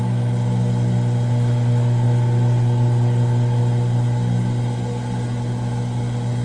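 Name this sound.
potter's wheel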